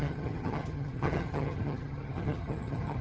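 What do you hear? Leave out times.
Running noise inside a JR 209 series electric train car at speed: a steady rumble of wheels and running gear, with faint steady hum tones and repeated clicks as the wheels pass over rail joints.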